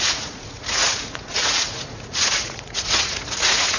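Footsteps in dry fallen leaves at a steady walking pace, about six steps.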